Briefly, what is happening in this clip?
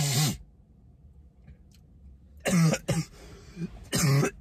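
A man coughing in two fits.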